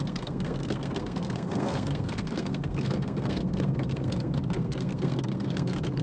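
Heavy rain with large drops hitting the roof and windshield of a moving car, heard from inside the cabin: a dense crackle of drop strikes over steady road noise.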